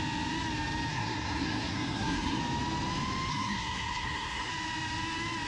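FPV quadcopter's electric motors and propellers whining at a steady throttle, the pitch drifting only slightly.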